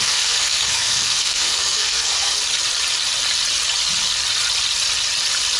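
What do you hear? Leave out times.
Marinated fish pieces sizzling in hot oil in an iron wok.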